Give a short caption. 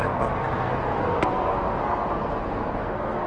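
Steady outdoor traffic-like background noise with indistinct voices talking in the background.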